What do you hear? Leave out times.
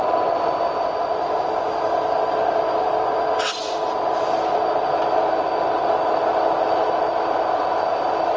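Passenger train running on the rails, a steady rolling rumble with a few steady whining tones from wheels and rails.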